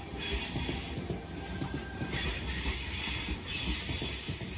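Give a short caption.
Sydney Trains Tangara double-deck electric train running along the platform, its wheels clacking and knocking irregularly under a steady low rumble.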